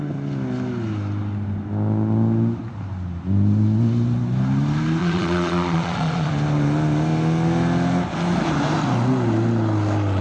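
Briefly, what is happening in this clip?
Opel Corsa B race car's four-cylinder engine driven hard. Its pitch climbs through the revs again and again, with sharp drops at gear changes and when lifting off for corners.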